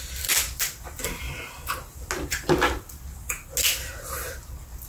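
King crab leg shell cracking and snapping as it is broken apart by hand, several sharp cracks with the loudest about half a second in and just before four seconds in.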